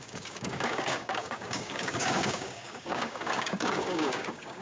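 Water splashing and knocking against an aluminium boat as a big trairão (Hoplias wolf fish) is worked into a landing net, with one loud splash about two seconds in.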